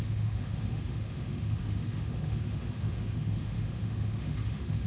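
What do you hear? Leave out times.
Steady low rumble of room background noise, with faint scratching of a marker writing on paper.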